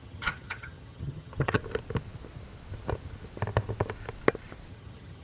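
Irregular light clicks and knocks of a door lock's metal parts being handled and worked with a small tool at the door's edge, some in quick clusters, over a low handling rumble.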